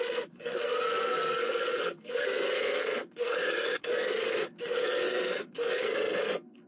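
Electric sewing machine stitching in about seven short runs, broken by brief stops. Each run starts with a rising whine as the motor gets up to speed. Near the end it stops for a moment before starting again.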